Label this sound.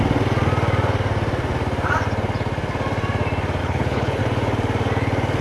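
motorcycle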